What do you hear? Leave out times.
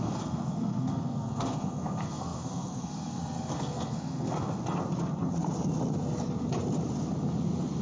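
Diesel engine of a Hyundai long-reach hydraulic excavator running steadily as it works its boom, with a crawler bulldozer's engine running nearby. Scattered sharp knocks and clanks sound over the drone.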